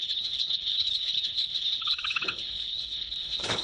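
Night insect chorus: a steady, high-pitched pulsing drone of crickets or katydids, with a brief pulsed call about two seconds in and a short, sharp rustle of grass near the end.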